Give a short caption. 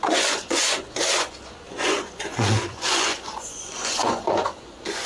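Irregular rasping scrapes, a dozen or so, of dry lumps of snake droppings being scraped and gathered by hand across a concrete floor.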